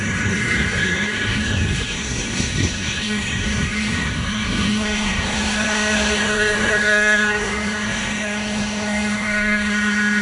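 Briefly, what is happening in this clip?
Radio-controlled scale model helicopter hovering and flying low, its rotor and motor giving a steady hum with a whine above it, shifting a little in pitch and loudness as it moves around.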